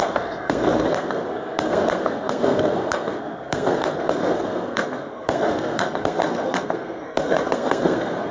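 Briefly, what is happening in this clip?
A long ground display of firecrackers going off without a break.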